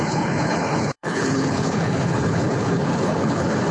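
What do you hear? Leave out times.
A Class W2 diesel-hydraulic locomotive running at speed, heard from its cab window as a loud, steady mix of engine and running noise with faint steady whines.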